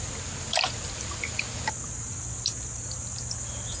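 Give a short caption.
Steady high-pitched insect drone.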